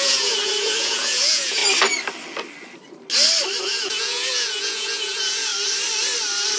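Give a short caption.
Electric random orbital sander running on a wood-and-epoxy slab, its motor pitch wavering up and down as it is pressed and moved.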